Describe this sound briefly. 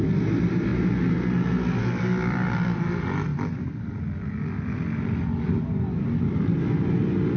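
Several racing ATV (quad) engines revving and running hard, their pitch rising and falling as they accelerate and shift.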